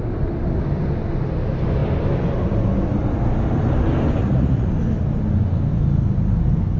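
Street traffic noise: a steady rumble of motor vehicles, swelling as one passes about halfway through and then easing off.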